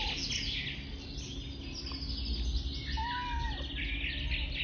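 Songbirds chirping and trilling, a dense chorus of rapid high chirps with no pause. Two short lower notes that rise and fall come through, one at the start and one about three seconds in.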